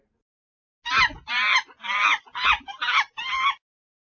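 Monkey calling: a run of six loud, high-pitched cries in quick succession, lasting about three seconds.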